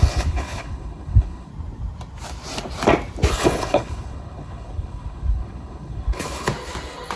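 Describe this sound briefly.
Scattered knocks and rustles of cardboard packaging and roof-rack slats being handled.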